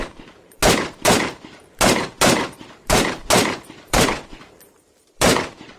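FN FAL battle rifle (7.62×51 mm) fired semi-automatically, about ten shots, several in quick pairs less than half a second apart, each shot with a short echo that dies away.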